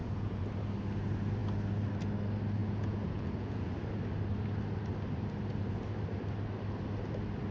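Steady low engine hum, one unchanging drone, over a constant haze of wind and water noise.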